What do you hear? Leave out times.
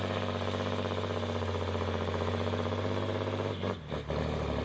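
John Deere 8530's six-cylinder diesel pulling hard under full load against a tractor-pulling sled, with a thin whine that slowly falls in pitch.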